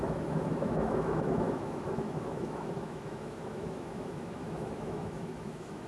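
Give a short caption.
Thunder.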